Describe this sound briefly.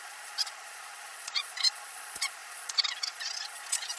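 Scattered metallic clicks and clinks of a socket ratchet and hand tools working the cam cover bolts of a Triumph Daytona 675 engine.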